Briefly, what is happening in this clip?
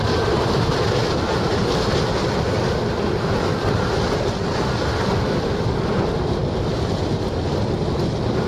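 Steady rush of airflow over the microphone of a wing-mounted camera on a hang glider in flight, swelling and easing at times, with a faint high whistle that comes and goes.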